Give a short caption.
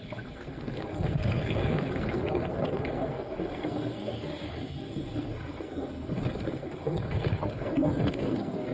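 Scuba diver's regulator breathing, heard underwater.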